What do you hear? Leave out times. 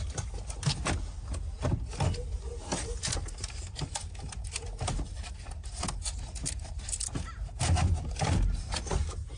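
Scattered clicks, rattles and knocks of plastic dash trim and loose parts being handled while the car's dash is taken apart, over a steady low rumble.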